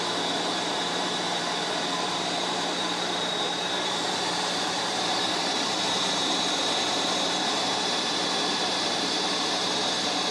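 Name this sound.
milling machine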